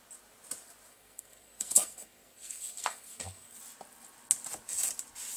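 Knife blade cutting packing tape along the edge of a cardboard box: scattered short scratchy strokes and clicks, with a dull knock about three and a half seconds in.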